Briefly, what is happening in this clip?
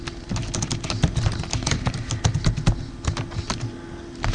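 Typing on a laptop keyboard: irregular, quick key clicks, over a faint steady hum.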